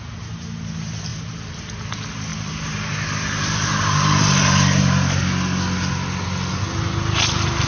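A motor vehicle going past on the road: a steady engine hum with tyre hiss that grows to a peak about halfway through and then fades. A single sharp click comes near the end.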